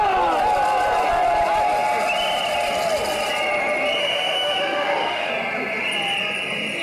Protests in Zagreb, 3 March (1) - against institutional corruption
up to 10.000 protesters demanding elections and shouting: everybody to the streets! let's go to the HDZ headquarters! (HDZ is the rulling conservative party)